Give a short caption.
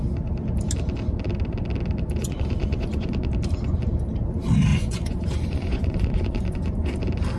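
A man eating a burger.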